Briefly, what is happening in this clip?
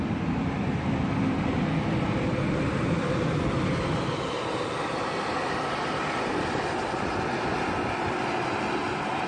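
Industrial exhaust blowers running steadily, pushing coffee-roaster smoke out through metal ductwork.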